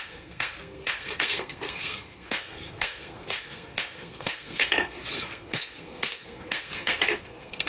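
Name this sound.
hammer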